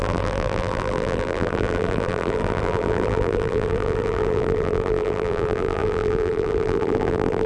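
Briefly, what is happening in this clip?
Sodi rental kart's engine running hard at racing speed, heard from on board. Its pitch rises and falls with the throttle through the corners.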